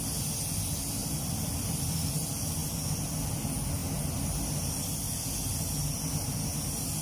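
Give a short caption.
Steady hiss and rush of air in a paint spray booth: the booth's ventilation running, with a compressed-air spray gun applying clear coat to a car body.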